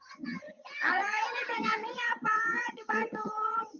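A woman's excited, high-pitched squeals and cries of 'ah', short at first and then drawn out into long high cries from about a second in.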